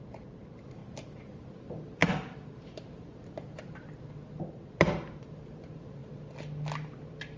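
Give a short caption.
Eggs being cracked open one after another.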